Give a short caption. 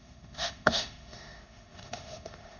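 Scattered scrapes and taps of a steel trowel on a piece of cardboard as thick two-part epoxy patch compound is scraped off onto it and the cardboard is handled.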